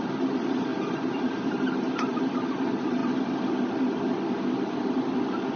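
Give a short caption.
Steady low mechanical hum with a few steady tones in it, like a motor or fan running.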